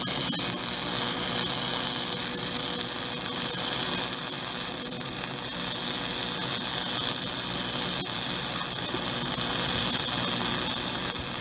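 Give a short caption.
A Lincoln Pro-Core 100 flux-core wire-feed welder runs a continuous bead on a steel patch in a truck's bumper bracket, giving a steady hiss from the arc.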